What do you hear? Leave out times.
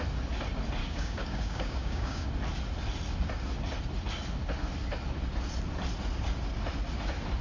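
Hopper wagons of a freight train rolling past, their wheels clacking steadily over the rail joints.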